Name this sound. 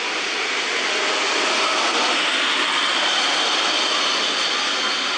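ambient noise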